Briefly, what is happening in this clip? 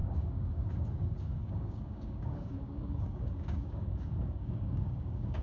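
Tram running along its rails, a steady low rumble of motors and wheels heard from inside the car.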